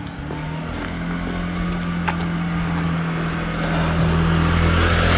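A motor vehicle drawing near and passing, its noise swelling over the last couple of seconds with a falling pitch at the end, over a steady low engine hum.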